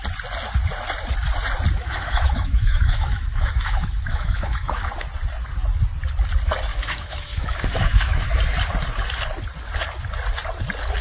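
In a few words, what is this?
water splashing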